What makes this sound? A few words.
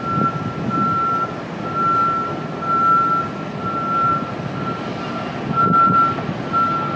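backup alarm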